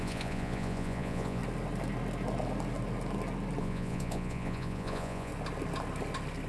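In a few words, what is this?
tractor engine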